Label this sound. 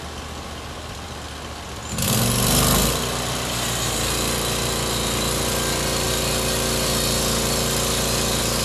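sawmill engine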